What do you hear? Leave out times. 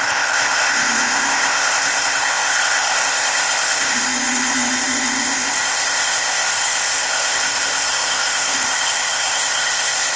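CNC router spindle running steadily at high speed as its V-bit engraves lettering into a wood board, giving a loud, constant high-pitched whine and hiss.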